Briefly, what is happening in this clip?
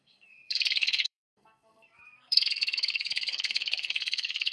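Female prinia (prenjak) giving its rapid, buzzy trill.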